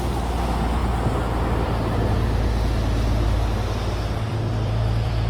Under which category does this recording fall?
Sound effects > Vehicles